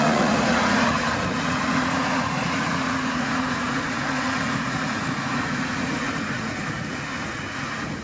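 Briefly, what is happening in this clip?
New Holland TM140 tractor's six-cylinder diesel running under load while its PTO spins a Shelbourne flail hedge-cutter head cutting verge grass: a steady mechanical hum with a noisy rush of flails and cut material and scattered brief clicks of debris.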